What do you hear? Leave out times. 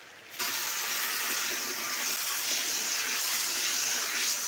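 Homemade belt sander running, with long stretches of loud rasping hiss as wood pieces are pressed against the moving sanding belt.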